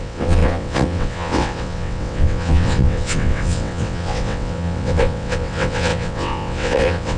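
Inside a slowly moving car: a low engine and road rumble, with irregular clicks, knocks and rattles in the cabin.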